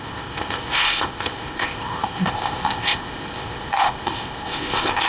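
Hands working a stamp platform and card: scattered light clicks, taps and rustles, with two sharper plastic knocks in the second half.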